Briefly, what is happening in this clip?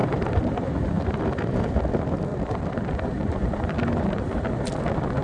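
Wind buffeting the microphone of a phone carried on a moving scooter: a steady, low rushing noise with no break.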